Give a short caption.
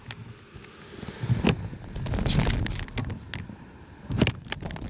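Wind buffeting the microphone during a bicycle ride, along with clicks and rattles.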